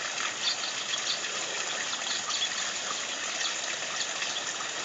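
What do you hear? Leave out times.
Water gushing from an opened tap on a PVC pipe into a shallow pond of water, changing the pond's water.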